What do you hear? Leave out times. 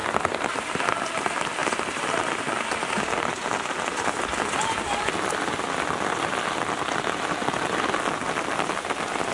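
Steady heavy rain falling on water and surfaces, a dense patter of close drops at an even level throughout.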